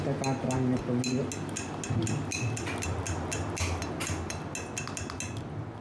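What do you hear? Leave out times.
Plastic tea strainer and steel pans clicking and tapping against each other as tea is poured through the strainer.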